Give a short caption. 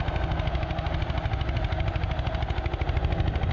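Eicher 241 tractor's single-cylinder air-cooled diesel engine running steadily under load with a fast, even beat, pulling a tined cultivator through the soil.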